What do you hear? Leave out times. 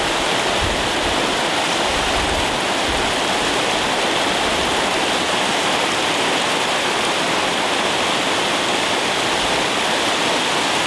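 Steady rush of water from a small mountain trout stream.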